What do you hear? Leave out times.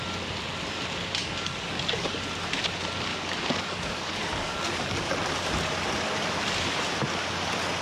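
Water released from a freshly breached beaver dam rushes down the ice-covered creek.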